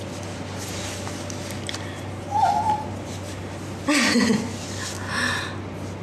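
A dog whines once briefly, then gives a louder short burst of yelping whimpers about a second and a half later, followed by a fainter one.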